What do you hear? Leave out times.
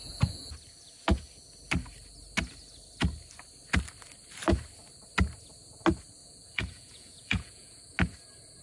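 Dull thuds of a wooden pole tamping soil around a freshly set bamboo fence post.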